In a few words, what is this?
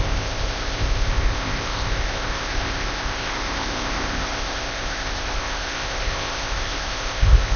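thunderstorm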